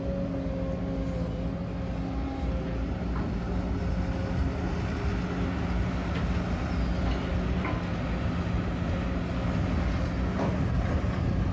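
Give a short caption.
Sumitomo SH250-6 hydraulic excavator's diesel engine running steadily under load, with a held hydraulic whine, as it digs soil, swings and dumps it into a dump truck bed.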